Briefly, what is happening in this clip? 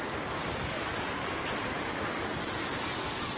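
Muddy floodwater of a flash flood rushing steadily down a wadi channel.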